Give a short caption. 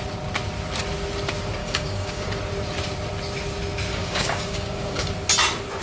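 Bakery workroom noise: a steady low rumble with a faint hum, broken by scattered clinks and knocks of metal and utensils.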